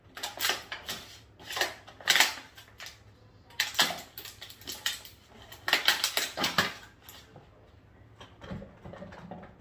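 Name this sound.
sink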